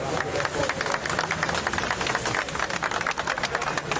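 A fast, dense run of sharp clicks, about ten a second, over crowd noise.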